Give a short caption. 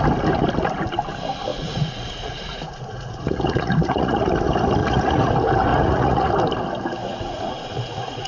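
Scuba diver breathing through a regulator underwater.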